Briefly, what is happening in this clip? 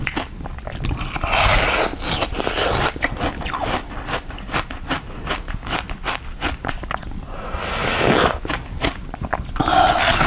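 Close-miked crunching and chewing of ice frozen with basil seeds: a dense run of sharp crackles.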